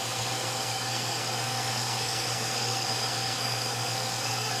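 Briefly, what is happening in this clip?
Hardinge DSMA automatic turret lathe running and cutting bar stock under flood cutting oil.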